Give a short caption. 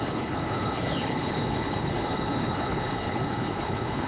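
A steady rushing noise.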